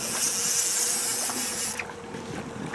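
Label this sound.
boat engine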